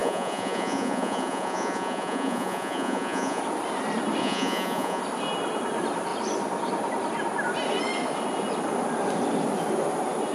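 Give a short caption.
Crows cawing in repeated bursts, with other bird calls, over steady background noise and a constant high hiss.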